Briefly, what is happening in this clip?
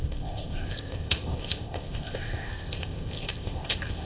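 Close-up chewing and mouth sounds of a person eating rice and paneer curry by hand, with many small clicks and a few sharper crunches.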